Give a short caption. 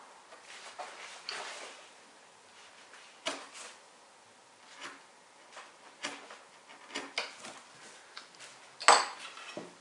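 Hand carving knife cutting and shaving wood: irregular short slicing cuts and scrapes.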